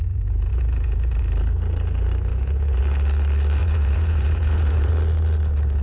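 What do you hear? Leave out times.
Wind buffeting the microphone during a ride, with a steady hiss of tyres on a wet road.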